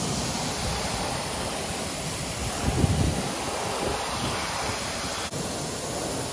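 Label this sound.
pressure washer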